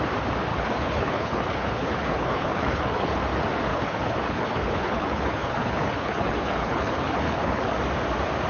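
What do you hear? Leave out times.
Steady rushing of a rocky mountain stream running over stones.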